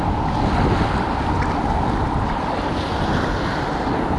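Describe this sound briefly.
Wind buffeting the microphone in a steady rumble, over small waves washing on the bay shore.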